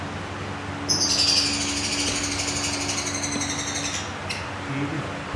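Lovebird chattering: a rapid, shrill run of calls lasting about three seconds, starting about a second in. A loud low thump just before the end.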